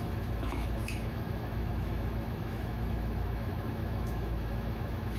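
Fork scraping and tapping on a paper plate of rice, a couple of faint clicks about half a second in, over a low steady room hum.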